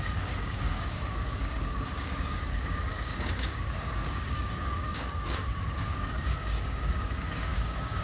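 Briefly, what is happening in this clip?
Small electric robot cars driving on a tiled floor.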